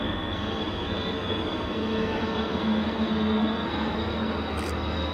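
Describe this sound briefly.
Long Canadian Pacific freight train rolling past: a steady rumble of wheels on rail, with a thin high-pitched squeal from the wheels running through it.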